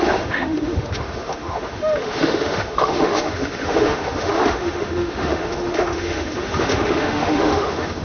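Shallow seawater sloshing and trickling around feet as a person wades through the shallows, with small irregular splashes.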